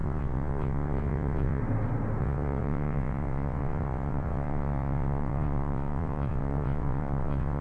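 Steady low mechanical rumble and hum, like a running vehicle or traffic, with a few faint ticks.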